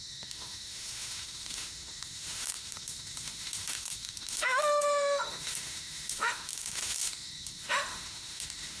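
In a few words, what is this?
rustling undergrowth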